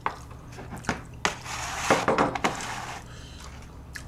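Dishes and a plastic lunchbox tray being moved about on a wooden table: a few sharp knocks and clicks, then a longer scraping clatter about two seconds in.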